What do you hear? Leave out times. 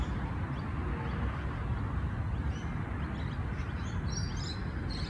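Outdoor background: a steady low rumble.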